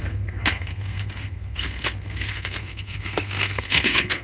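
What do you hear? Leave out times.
Crumpled paper ball crinkling and crackling in irregular bursts as a kitten paws and bites at it.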